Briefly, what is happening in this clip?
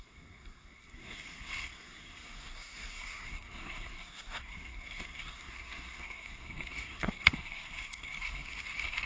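Snowboard sliding and scraping over packed snow.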